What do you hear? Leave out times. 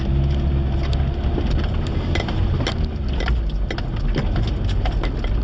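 Suzuki Vitara 4x4 driven slowly over a rutted dirt track, heard from inside the cab.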